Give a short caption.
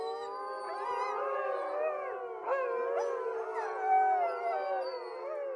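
A pack of wolves howling in chorus, many voices overlapping and gliding up and down in pitch, with some higher thin calls above them.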